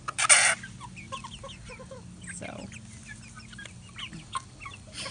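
A mixed flock of young and adult chickens making many short, soft clucks and peeps while they forage on grass. A brief loud burst of noise comes about half a second in.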